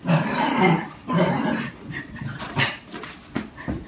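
Small dog vocalising in several short bursts while play-fighting with a cat, with a few sharp knocks from the scuffle about halfway through.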